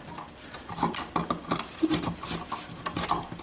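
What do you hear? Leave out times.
Plastic electrical junction box being wiggled and rocked with pliers in its drywall opening: irregular scraping and rubbing of plastic against sheetrock, with scattered small clicks from the pliers and box.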